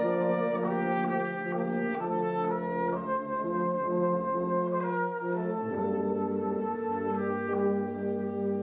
Mellbecks, Kirkby Stephen, UK - Band Practice
Kirkby Stephen Brass Band plays The Concierto de Aranjuez by Joaquín Rodrigo. This rehearsal wasn't the full band but has a lovely cornet solo.
North West England, England, United Kingdom